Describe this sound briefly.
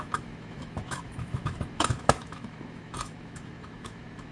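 Irregular clicks and taps of a screwdriver and small metal parts being worked inside a stage light's metal chassis, coming singly and in quick clusters, over a faint steady hum.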